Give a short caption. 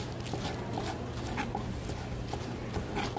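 Scattered light clicks and knocks of kitchen utensils at a food stall, a few ringing briefly, over a steady low hum.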